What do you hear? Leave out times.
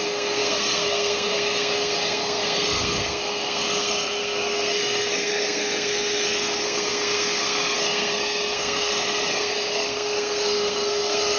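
RIDGID 18-volt compact hand vacuum (R860902) running steadily with its floor nozzle, sucking dirt and debris out of low-pile commercial carpet: a steady motor whine over rushing air.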